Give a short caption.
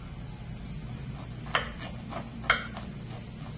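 Knife blade clinking against a glass cake stand while slicing a corn cake: a few sharp, scattered clicks.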